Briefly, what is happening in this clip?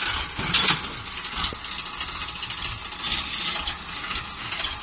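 Sonalika DI-35 tractor's diesel engine chugging steadily under load in soft ploughed soil, surging louder briefly a few times.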